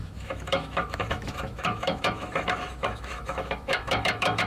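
Sears snow blower drive pulley clicking and rattling against a Predator engine's crankshaft as it is worked onto it by hand: a string of uneven metallic clicks that come quicker near the end. The pulley is bored 7/8 inch and sits loose on the 3/4-inch shaft.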